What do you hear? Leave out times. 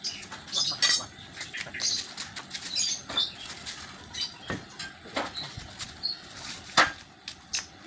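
Scattered light knocks and clicks from steel chassis channel and loose metal parts being handled and set down on brick paving.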